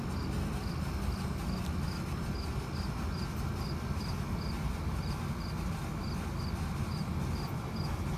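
An insect chirping steadily, about two short high chirps a second, faint over a low outdoor rumble.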